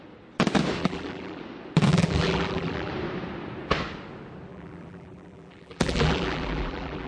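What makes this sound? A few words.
fireworks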